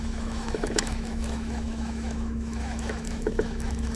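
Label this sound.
trolling motor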